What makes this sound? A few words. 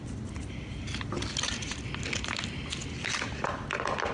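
plastic packaging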